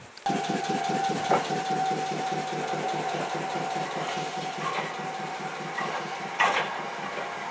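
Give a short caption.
Choshi Electric Railway 2000-series electric railcar (car 2001) pulling away from the platform.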